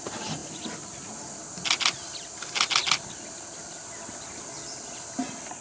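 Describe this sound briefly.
Steady high-pitched drone of insects.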